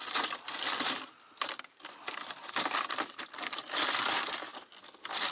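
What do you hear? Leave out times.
Hard plastic fishing lures with their treble hooks clattering and clinking in a plastic tackle box as a hand rummages through them.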